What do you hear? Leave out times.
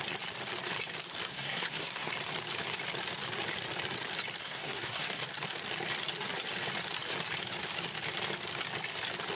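Steady rushing noise of wind on the microphone and a small bicycle tyre rolling over asphalt, picked up by a camera mounted on the moving bike.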